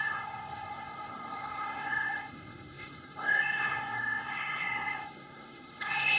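Domestic cat giving three long, drawn-out meows, the first the longest, each held fairly level and sagging slightly in pitch toward its end.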